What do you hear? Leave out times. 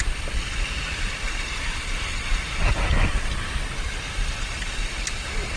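A spinning rod and reel being handled.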